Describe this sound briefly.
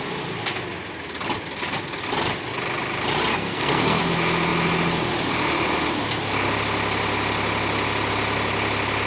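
Sonalika DI-35 tractor's diesel engine running while it works a front-end loader.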